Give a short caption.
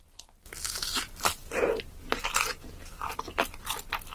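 Chewing of a red-glazed donut: many short, irregular mouth clicks.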